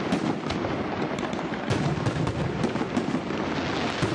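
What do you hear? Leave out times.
Fireworks display.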